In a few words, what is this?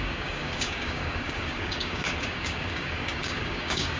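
trading cards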